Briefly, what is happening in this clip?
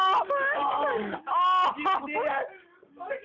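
Loud, strained voices laughing uncontrollably.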